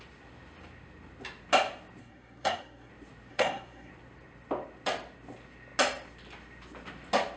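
Blitz chess moves: seven sharp knocks, about one a second, as wooden chess pieces are set down hard on a wooden board and the chess clock's button is slapped after each move.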